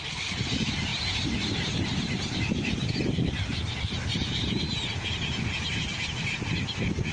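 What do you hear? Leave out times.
A flock of gulls giving short, high calls again and again, over a steady rush of wind and small waves lapping the shore.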